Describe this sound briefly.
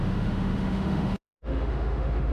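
International 1086's turbocharged six-cylinder diesel engine running steadily at working speed while powering a round baler, heard from inside the tractor cab.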